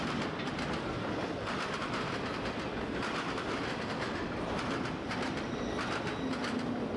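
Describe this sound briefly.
Double-stack intermodal well cars rolling past on steel wheels, clickety-clack over the rail joints with a steady rumble and rattle.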